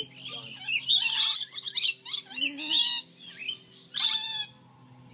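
Lorikeets screeching at close range: a run of harsh, shrill calls in quick bursts, easing off near the end.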